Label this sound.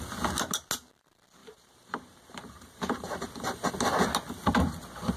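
pliers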